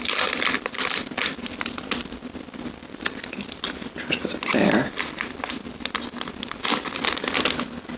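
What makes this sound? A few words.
booster pack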